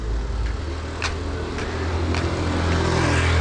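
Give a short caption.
A motor vehicle passes close by on a narrow street.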